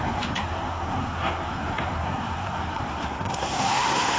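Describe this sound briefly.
Automatic welding machine for plastic window frames running.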